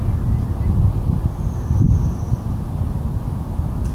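Low, steady outdoor rumble with no speech, broken by one brief louder bump about two seconds in and a faint high thin tone in the middle.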